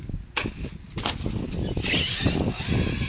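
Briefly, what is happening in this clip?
Electric RC monster truck running on a Castle Mamba Monster 2200kv brushless motor, driving over a heavy low rumble.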